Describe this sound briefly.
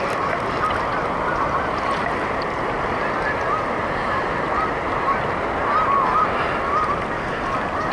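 Steady wind and choppy water noise.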